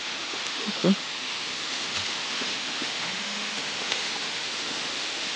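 Steady rush of water from a small waterfall.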